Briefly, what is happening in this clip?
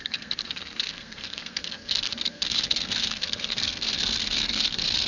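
Motorcycle riding along at road speed: a steady engine note under loud wind rush and buffeting on the bike-mounted microphone.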